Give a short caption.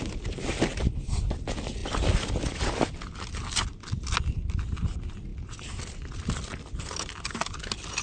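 Handling of a canvas swag and its metal tent poles: irregular fabric rustling and crinkling mixed with poles clinking and knocking together as they are pulled out and assembled.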